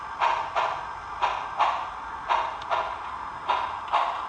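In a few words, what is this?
model locomotive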